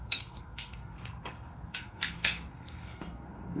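Ratchet wrench with an extension and spark-plug socket clicking and clinking as it is handled and fitted to a spark plug: about eight sharp metallic clicks at uneven intervals, the loudest about a third of a second in.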